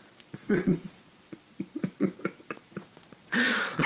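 A man's stifled laughter: short voiced giggles in quick pulses, then a breathy gasp of laughter near the end.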